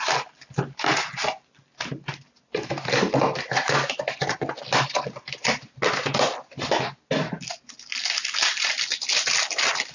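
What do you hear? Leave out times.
Hockey card packs from an O-Pee-Chee Platinum box being handled and torn open: irregular crinkling and tearing of the pack wrappers, in quick uneven bursts.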